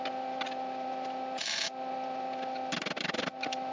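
MIG welder tack welding the sheet-metal inner fender: a short crackling burst about one and a half seconds in, then a longer sputtering crackle around three seconds in, over a steady electrical hum.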